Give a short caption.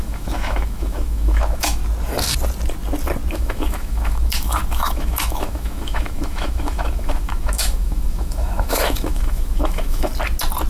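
Close-miked eating sounds of malatang.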